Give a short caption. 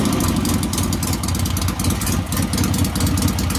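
1961 Harley-Davidson XLCH Sportster's Ironhead V-twin engine idling steadily, a quick run of exhaust pulses, freshly rebuilt and just put back together.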